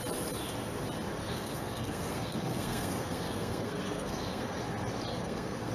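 A small bird chirping outside, short high chirps repeated about once or twice a second over a steady background of outdoor noise.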